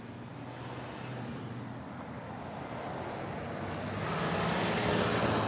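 Road traffic on a multi-lane street: a car approaches and passes close by, its tyre and engine noise growing steadily louder to a peak about five seconds in.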